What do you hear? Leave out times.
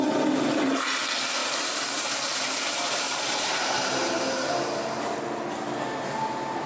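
American Standard Madera toilet flushed by its flushometer valve.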